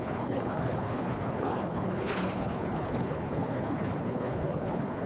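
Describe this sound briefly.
Steady low murmur of a tennis stadium crowd waiting between points, with a few faint, scattered ticks.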